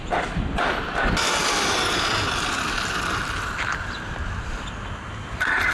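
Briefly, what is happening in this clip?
Electric RC car drivetrain whirring in two short spells.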